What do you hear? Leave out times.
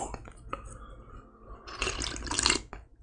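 A man sipping a drink from a travel mug.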